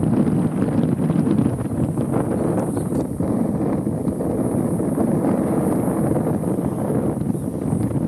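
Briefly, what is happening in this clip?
Wind blowing across the microphone: a steady low rush with no distinct events.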